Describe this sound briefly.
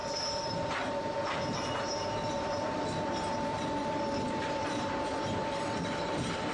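Deck machinery and trawl gear of a stern fishing trawler while the trawl is being shot: a loud, steady mechanical din with two constant whining tones.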